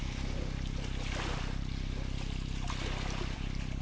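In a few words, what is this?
sea waves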